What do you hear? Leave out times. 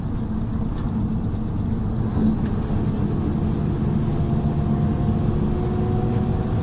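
Scania OmniLink city bus running steadily, its engine a constant low drone.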